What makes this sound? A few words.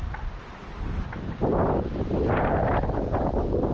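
wind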